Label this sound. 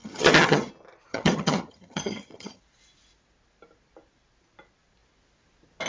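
sandpaper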